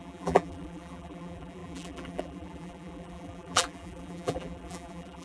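A few sharp metallic clinks and knocks, four of them spread over the seconds, from hands and tools handling an old LMM-6 outboard motor as its powerhead is being separated from the leg. A faint steady hum runs underneath.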